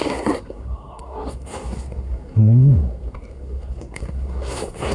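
Close-up chewing and mouth sounds of a man eating soft grilled hairtail with rice. A short hum of pleasure comes about two and a half seconds in.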